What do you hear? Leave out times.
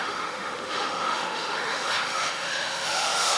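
The 14 kg-thrust Kingtech turbine of a radio-controlled Predator jet running at speed as the model flies past overhead. Its whine and jet rush swell and fade with a sweeping, phasing sound.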